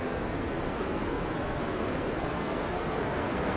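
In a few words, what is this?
ocean waves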